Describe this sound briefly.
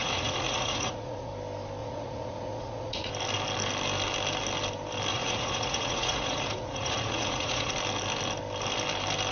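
Bench lapping machine for Bosch common-rail piezo injector valve pins running, a steady hum under a rasping, scraping grind of the pin's sealing seat.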